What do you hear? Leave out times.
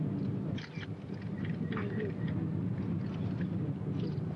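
Outdoor ambience outside a cathedral.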